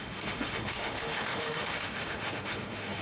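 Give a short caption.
Knife sawing through the toasted crust of a large grilled sandwich.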